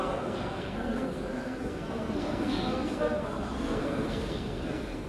Кировоградская ул., влад, Москва, Россия - Buying vegetables at a farmers market
Buying vegetables at a farmers' market near the Prazhskaya metro station, Moscow. Other customers and sellers can also be heard as well as carts carrying goods.
Центральный федеральный округ, Россия, March 2020